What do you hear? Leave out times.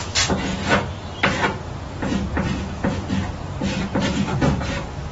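Pencil scratching and rubbing on a primed, sanded wood panel during sketching.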